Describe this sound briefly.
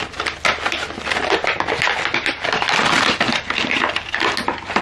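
Cardboard-backed plastic blister pack being torn and pried open by hand: a dense run of ripping card and crinkling, crackling plastic.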